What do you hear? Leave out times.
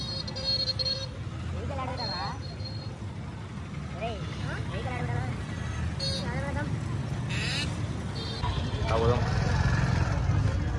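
Busy street ambience: a steady rumble of motor traffic, auto-rickshaws and motorbikes, with scattered voices of a crowd and short horn toots now and then.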